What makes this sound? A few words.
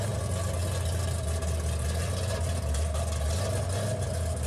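car exhaust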